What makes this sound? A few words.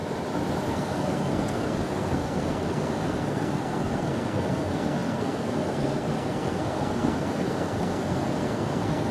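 spillway water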